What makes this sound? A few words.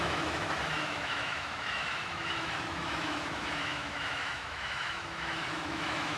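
level crossing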